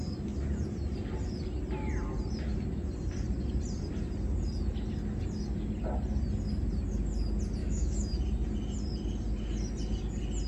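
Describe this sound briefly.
Many small birds chirping, with short high calls all through and a few downward-sliding calls now and then, over a steady low background rumble.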